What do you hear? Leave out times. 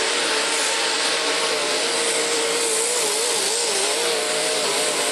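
Mini modified pulling tractor's engine running hard at high revs as it drags a weight-transfer sled.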